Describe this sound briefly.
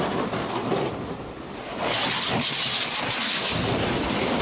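Loud rushing wind and rumble of a speeding bobsled.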